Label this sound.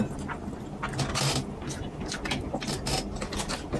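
eating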